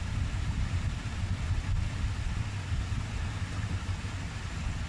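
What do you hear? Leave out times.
Small rocky stream tumbling over boulders into a pool: a steady rush of flowing water with a low rumble.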